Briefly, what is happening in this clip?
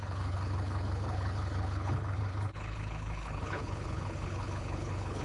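JCB 3DX backhoe loader's diesel engine working under load while loading.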